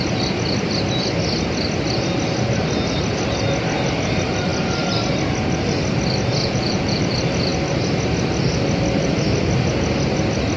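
Crickets chirping in short runs of rapid, evenly spaced pulses, about four a second. The runs come near the start, about halfway and near the end, over a faint steady low rumble of outdoor background noise.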